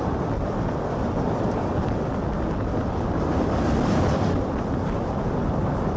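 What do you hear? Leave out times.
Wind buffeting the microphone over the steady running noise of a train crossing a steel truss bridge.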